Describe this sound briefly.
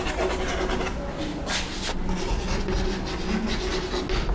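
Chalk writing on a chalkboard: soft scratching and rubbing strokes, with a few sharper taps as letters are formed.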